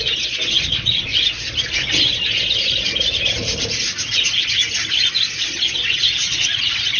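Many budgerigars chirping and chattering together in a continuous, dense twittering.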